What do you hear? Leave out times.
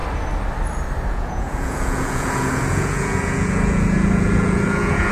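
Traffic noise: a steady low rumble.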